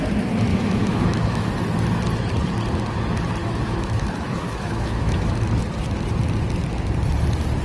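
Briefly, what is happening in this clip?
Street traffic and riding noise heard from a moving bicycle: a steady wash of road noise.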